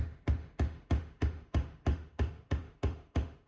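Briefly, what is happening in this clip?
A mallet tapping a thin wooden stick down into a hole drilled in a slab of log.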